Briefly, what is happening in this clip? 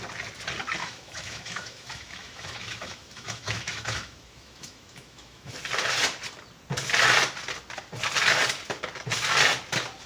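Hands squeezing and kneading wet shredded paper in a basin of water, a soft squelching as papier-mâché pulp is worked.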